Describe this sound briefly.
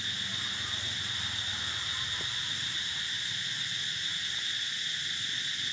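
Steady, high-pitched drone of an insect chorus in the trees, holding one shrill pitch with fainter overtones and no breaks.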